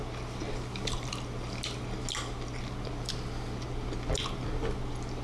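Close-miked chewing with the mouth closed: slow chewing with scattered sharp wet mouth clicks, over a faint steady low electrical hum.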